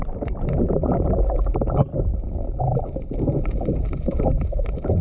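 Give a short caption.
Seawater heard through a microphone plunged under the surface.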